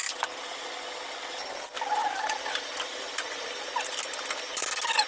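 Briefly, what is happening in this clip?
Ratchet wrench clicking rapidly in about five short bursts as a bolt is turned on a steel frame, with a few faint taps and clicks between.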